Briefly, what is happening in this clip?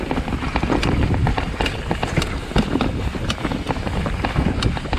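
Mountain bike ridden down a dirt forest trail: tyres rolling over dirt and leaves, with frequent short rattles and knocks from the bike over bumps and roots, and wind rushing over the microphone.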